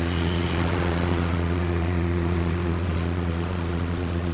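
Steady low drone of the cargo-passenger ship Yuri Maru's engines, with water rushing and churning between the hull and the quay wall as the ship moves alongside.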